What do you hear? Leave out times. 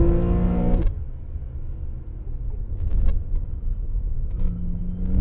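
Porsche 997.2 Carrera 4S's 3.8-litre flat-six, heard from inside the cabin, pulling hard with rising revs.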